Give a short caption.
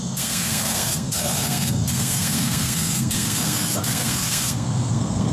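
Compressed-air paint spray gun spraying paint onto a steel trailer frame.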